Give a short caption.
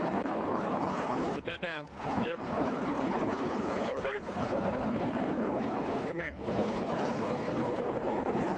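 Steady roar of highway traffic passing close by, with snatches of indistinct talking now and then.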